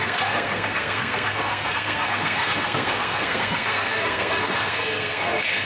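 Food-market background noise: a steady low hum under a wash of general noise, with faint chatter from people around the stalls and occasional small clicks.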